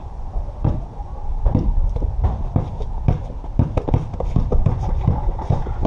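Basketball being dribbled on a concrete patio: sharp bounces starting about half a second in and coming faster, about two to three a second, with sneaker steps among them.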